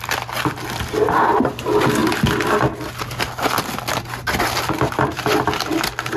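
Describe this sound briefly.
Aluminium foil wrapping being crinkled and peeled open by hand: a dense, continuous crackle.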